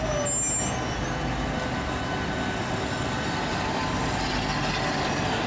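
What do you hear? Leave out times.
Southeastern Class 395 'Javelin' electric multiple unit moving slowly along the platform, its running hum and rumble growing louder as it comes nearer.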